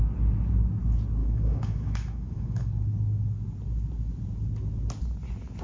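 Cat purring, a loud low steady rumble, with a few light clicks and taps over it.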